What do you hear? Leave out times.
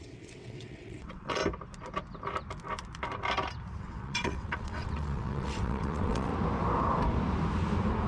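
Handheld power driver spinning out the bolts of the towing eyelet bracket, in two runs.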